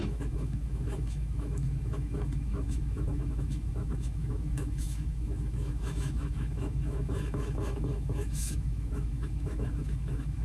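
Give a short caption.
Crayola marker writing on paper: faint strokes and scratches of the felt tip, over a low steady hum.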